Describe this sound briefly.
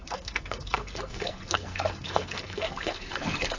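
Water trickling from a bamboo spout and dripping and splashing into a small pond, a rapid patter of drips.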